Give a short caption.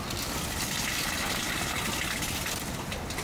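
Water being poured into a metal pot: a steady rushing splash with fine crackle.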